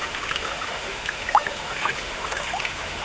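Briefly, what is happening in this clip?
A small stream of water flowing steadily, a continuous gentle rush dotted with many small gurgles and splashes.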